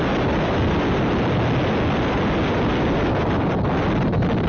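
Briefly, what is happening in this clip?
Strong wind buffeting the microphone, loud and nearly constant, aboard a J/24 sailboat beating upwind in about 20 knots of wind.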